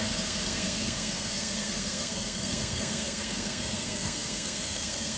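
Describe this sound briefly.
Saxon IV K narrow-gauge steam locomotive standing and hissing steadily.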